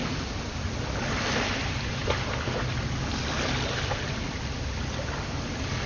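Small waves washing in a few times, each a soft rising and falling hiss, over a steady low rumble. A single faint click about two seconds in.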